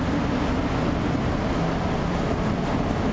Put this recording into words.
equipment used: edirol recorder, a metro ride between Lionel-Groulx station to Place St-Henri station...